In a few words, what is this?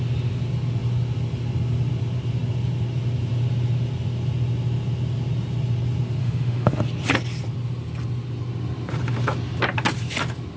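paper rustling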